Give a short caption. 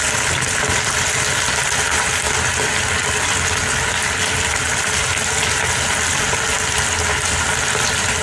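Meat and onions sizzling steadily in a stainless-steel pressure cooker pot.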